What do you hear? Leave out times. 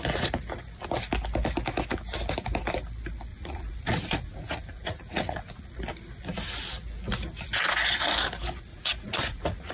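Paper handled close to the microphone: sheets and a paper bag rustling and crinkling, with many quick clicks and taps from rolled-paper cone fingernails knocking against the paper.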